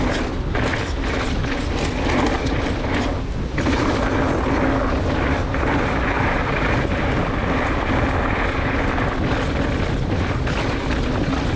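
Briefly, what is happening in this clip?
Mountain bike running fast down a dry dirt trail: heavy wind rush on the microphone over the rumble of the tyres, with frequent clicks and rattles from the bike over bumps.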